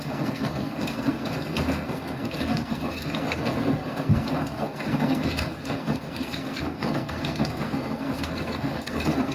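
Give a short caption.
Beko WTK104121W front-loading washing machine in its main wash: the drum turns and tumbles wet laundry through sudsy water, with steady sloshing and the motor's hum.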